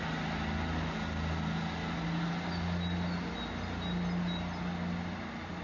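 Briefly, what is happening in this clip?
Class 158 Express Sprinter diesel multiple unit pulling away.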